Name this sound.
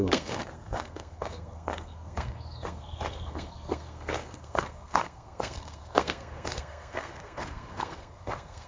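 footsteps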